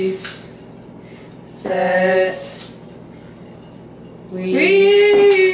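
Girls' voices singing in short held notes: three phrases, at the start, about one and a half seconds in, and a longer one near the end that slides down in pitch.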